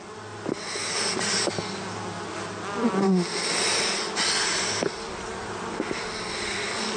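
Honey bees buzzing steadily around an open hive, with one bee passing close by about two and a half seconds in, its buzz rising in pitch. A few short hisses and light clicks sound over the buzzing.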